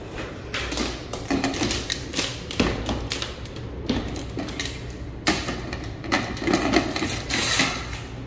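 Plantation shutters being handled: an irregular run of clicks and short clattering rattles from the louvers and panel, in clusters over several seconds.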